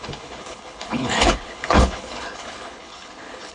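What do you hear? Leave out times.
Scuffs and knocks of someone moving over loose limestone rubble on a cave floor, a few separate ones with a low thud in each.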